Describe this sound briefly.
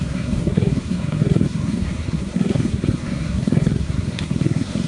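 Domestic cat purring up close, the purr swelling and fading with each breath.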